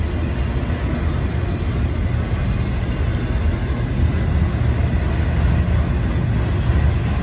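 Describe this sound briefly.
Intermodal freight train cars rolling past on the rails, a steady low rumble of wheels and cars that holds even throughout.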